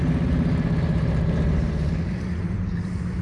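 Boat motor running with a steady low drone that eases off a little about one and a half seconds in.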